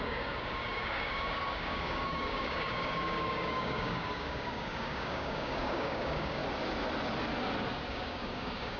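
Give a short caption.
Airbus A330-300 airliner on final approach with its landing gear down, its twin turbofan engines giving a loud, steady jet rush.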